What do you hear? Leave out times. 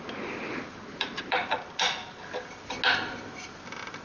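Scattered small metallic clicks and ticks from a hex screwdriver working the mounting bolts of a Shimano road disc brake caliper.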